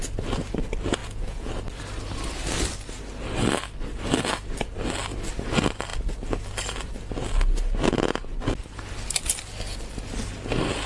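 Shaved ice crunching and crackling as it is bitten and chewed, many crisp crunches in quick succession.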